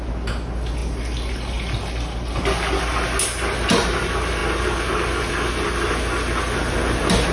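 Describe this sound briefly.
DeLaval automatic calf feeder mixing a batch of milk replacer: liquid pours into the mixing bowl over a steady machine hum. Several sharp clicks come from the machine at irregular intervals.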